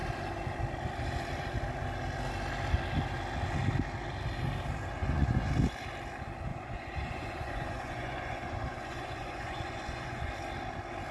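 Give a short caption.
T-150K tractor's diesel engine running steadily under load while pulling a cultivator.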